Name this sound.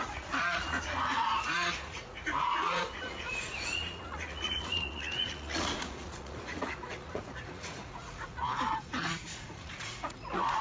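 goose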